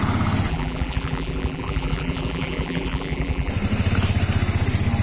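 A motorcycle engine idling close by, a steady rapid low pulse that keeps on without change.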